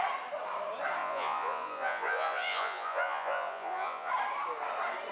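Dogs yipping and barking in quick, overlapping high calls, almost without pause, mixed with people's voices.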